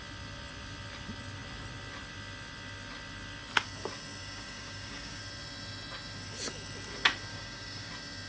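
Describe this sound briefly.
Polaroid Z2300 instant camera's built-in ZINK printer running while it prints a photo: a steady electric hum and whine from the print mechanism, broken by a couple of short clicks.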